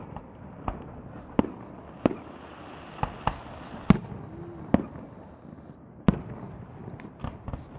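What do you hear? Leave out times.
Aerial fireworks shells bursting overhead: about twenty sharp bangs at irregular intervals, some coming in quick pairs.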